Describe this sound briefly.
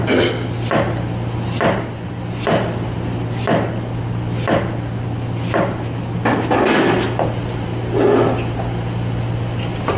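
Chef's knife slicing a raw potato into thin rounds on a plastic cutting board.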